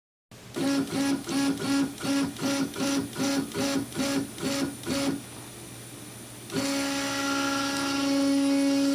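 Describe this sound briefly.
A Kysan 1124090 1.8-degree stepper motor, micro-stepped by Pololu driver boards, drives a 3D printer's x-axis carriage.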